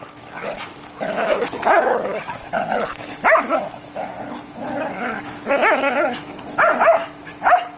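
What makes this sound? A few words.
dog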